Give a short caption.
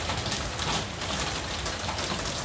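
Steady rain pattering, with many small drop clicks.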